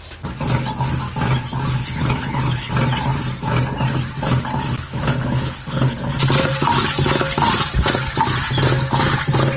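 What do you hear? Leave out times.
Traditional rope-pulled wooden churning stick (madhani) spinning back and forth in a clay pot of yogurt, churning it to bring out butter.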